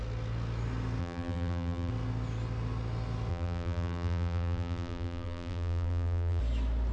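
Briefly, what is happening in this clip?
Heavy diesel engine of earthmoving machinery running steadily with a deep hum.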